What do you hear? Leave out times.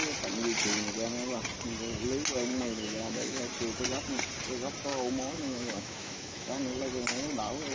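Cutting pliers snipping steel wire mesh wrapped around a tree trunk.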